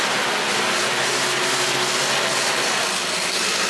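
A vehicle engine idling steadily, out of sight, under a continuous hiss. Its low hum weakens a little about three seconds in.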